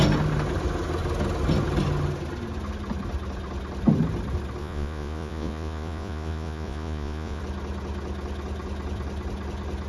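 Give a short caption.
Backhoe loader's diesel engine running steadily while it lifts scrap tractor carcasses.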